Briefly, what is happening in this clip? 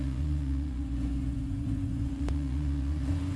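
BMW E36 M3 race car's straight-six engine heard from inside the cockpit at a standing race start.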